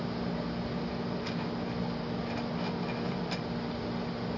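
A few faint clicks as the tripod collar is worked back onto an Olympus M.Zuiko 300mm f/4 PRO lens, over a steady background hum and hiss.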